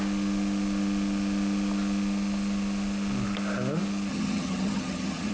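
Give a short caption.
Steady electrical mains hum, two low unchanging tones.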